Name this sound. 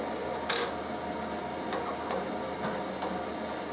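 drill chuck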